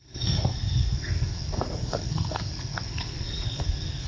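Black bear feeding at the ground, its eating noises coming as short irregular clicks and crunches over a steady low rumble. The sound fades in from silence just after the start as a new trail-camera clip begins.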